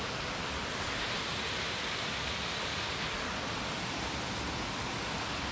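Steady rush of a river and waterfall in a jungle gorge: an even, unbroken hiss of falling and flowing water.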